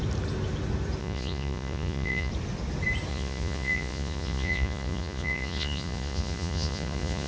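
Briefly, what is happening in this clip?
Small bird calling in a garden.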